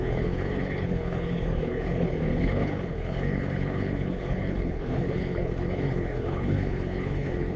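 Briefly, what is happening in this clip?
ATV engine running as the quad is ridden along a muddy trail, its note rising and falling with the throttle.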